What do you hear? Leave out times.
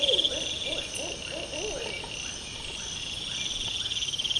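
Night insects trilling in overlapping repeated phrases, high-pitched and steady.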